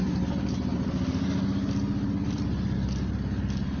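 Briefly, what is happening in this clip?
Motorcycle engine running nearby: a steady low drone with rapid firing pulses.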